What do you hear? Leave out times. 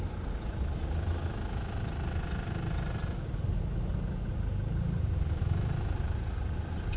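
Steady low rumble of a car on the move, heard from inside the cabin: engine and tyre noise while driving.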